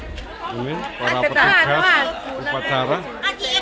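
Several people talking at once, overlapping chatter in a group with no single clear speaker.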